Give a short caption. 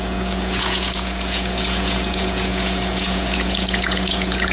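Grated red onion squeezed in a cloth by gloved hands, the onion juice squishing and dripping into a bowl.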